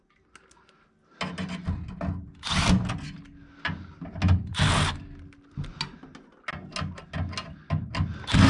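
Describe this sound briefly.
Cordless drill-driver run in short bursts, among clicks and clanks of hand tools against furnace sheet metal and fittings.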